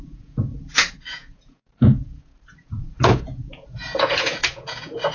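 Trading cards and their packaging being handled on a table: scattered sharp clicks and knocks, a dull thump a little past one and a half seconds in, the loudest knock about three seconds in, then a brief crinkling rustle.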